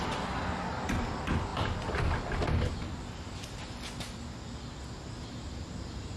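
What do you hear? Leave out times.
Teardrop camper's rear galley hatch being lowered shut onto its new metal edge trim.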